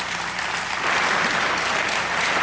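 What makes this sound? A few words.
applause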